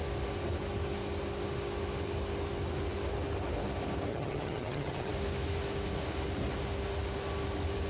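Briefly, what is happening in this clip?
Seibu New 2000 series electric commuter train running along the line, heard from inside the car: a steady low rumble of wheels and running gear with faint humming tones over it.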